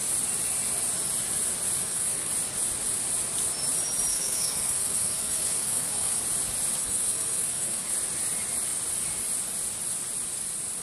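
Steady, high-pitched chorus of insects in the forest, beginning to fade near the end.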